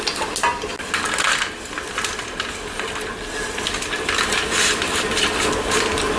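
Dry-roasted large dried anchovies rustling and clicking as they are stirred in a pan with wooden spoons and then scraped out onto a tray with a spatula, over a steady low hum.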